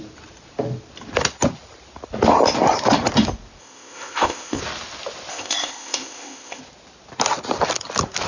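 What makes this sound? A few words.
toothbrush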